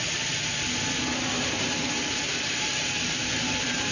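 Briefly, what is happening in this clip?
Steady factory-hall machinery noise: an even rush with faint steady hums underneath.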